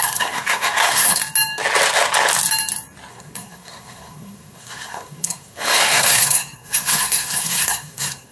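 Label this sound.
raisins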